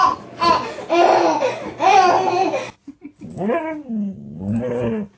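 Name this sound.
baby laughter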